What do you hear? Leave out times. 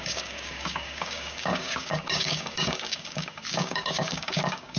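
A spoon stirring raw ground beef and onion chunks in a glass bowl, with irregular clicks and scrapes of the spoon against the glass.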